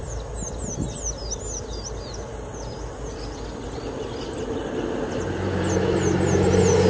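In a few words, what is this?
engine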